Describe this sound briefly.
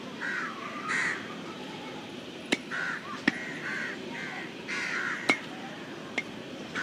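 A knife chopping raw chicken on a wooden log chopping block: about six sharp, separate strikes at an uneven pace. Crows caw repeatedly in between.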